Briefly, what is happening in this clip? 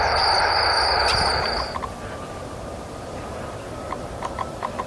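Airbus A330 jet engines rushing as the airliner rolls along the runway.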